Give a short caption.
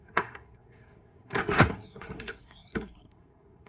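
Instant Pot electric pressure cooker lid being twisted open and lifted off, its pressure already released.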